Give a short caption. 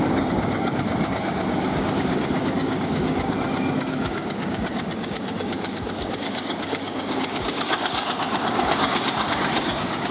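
ALCO diesel locomotive working hard as it hauls a passenger train past.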